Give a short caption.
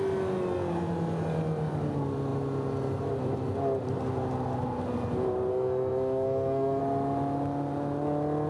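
Ferrari 348's V8 heard from inside the cabin under hard driving, its note climbing as it accelerates and dropping back again and again.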